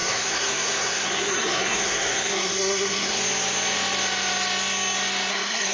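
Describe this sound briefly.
Helicopter's main rotor and tail blades spinning in reverse rotation, driven by a steady high-pitched motor whine over a lower hum and a whirring hiss.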